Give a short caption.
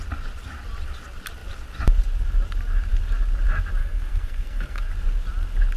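Wind rumbling on the microphone, with faint indistinct background sounds and a few small clicks.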